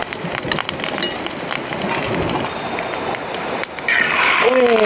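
Hot oil crackling and spitting in a small frying pan on a camping gas stove. About four seconds in, a fresh egg goes into the pan and a louder sizzle starts.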